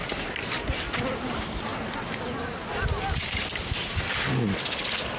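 Hands working soil and vegetation: scattered clicks and snaps, with bursts of rustling and scraping about three and a half seconds in and again near the end. Underneath, short high chirps repeat regularly.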